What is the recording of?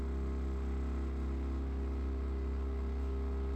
Sound effects > Other mechanisms, engines, machines
The sound at #0:11 is just the thing plinging to say its all warmed up. Yes we got a new one